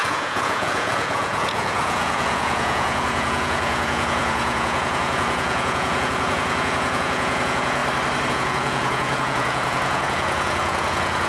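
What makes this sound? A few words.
motorcycle engine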